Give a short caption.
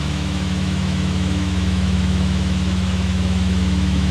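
Steady rushing of a high waterfall falling onto rocks and into a pool. Low sustained tones run underneath it.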